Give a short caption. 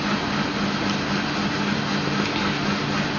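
Fingers peeling the shells off cooked whole shrimp: soft wet squishing and crackling, with a few sharp clicks as shell pieces snap, over a steady low hum.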